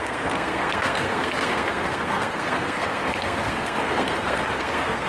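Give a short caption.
Steady rain.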